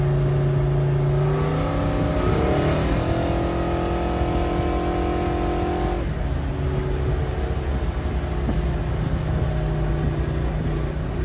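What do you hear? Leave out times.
Engine and road noise of a vehicle being driven, heard from inside the cab.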